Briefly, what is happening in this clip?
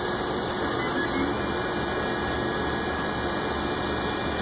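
ORD Bot 3D printer printing: its stepper motors hum in short, changing tones as the print head and bed shuttle back and forth, over a steady hiss.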